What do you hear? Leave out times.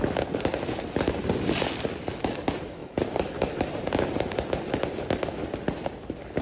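Fireworks going off in a dense, rapid barrage of bangs and crackles.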